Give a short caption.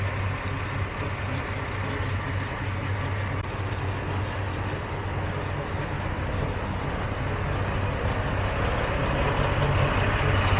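Diesel railcar running, heard from inside the cabin.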